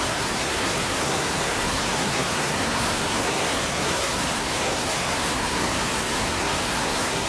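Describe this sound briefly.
Loud, steady static hiss, even from low to high pitches and unchanging in level, with a faint steady tone running through it.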